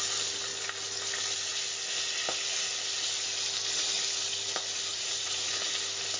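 Fish heads sizzling steadily as they fry in hot oil in a pan, with a few faint taps of a spatula pressing down to break them apart.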